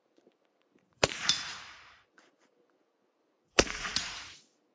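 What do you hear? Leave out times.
.22 LR shots from a CZ bolt-action rifle fired at reactive steel targets, each a sharp crack with a short ringing tail.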